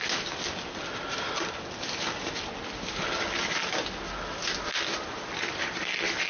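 A glove being pulled onto a hand: irregular rustling and crinkling with a few sharper clicks, the loudest about four and a half seconds in.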